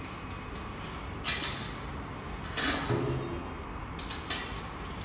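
A few soft clicks and knocks, three of them spaced a second and a half apart, from a battery cable's lug and terminal being handled and fitted onto a lithium battery bank's positive terminal.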